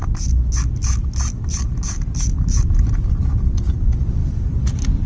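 Socket ratchet clicking steadily, about three clicks a second, as a cover bolt is backed out. The clicking stops about three seconds in, leaving a few scattered clicks.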